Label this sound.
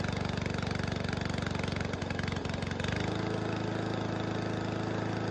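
lawn mower engine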